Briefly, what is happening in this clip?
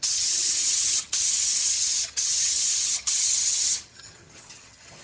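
VHT burnt copper aerosol spray paint hissing from the can as a coat is sprayed onto a valve cover.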